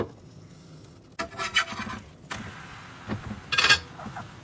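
A glass lid knocks as it is lifted off a flat griddle, then a spatula scrapes across the griddle in several rough strokes, the loudest near the end, as the omelette is worked loose and turned.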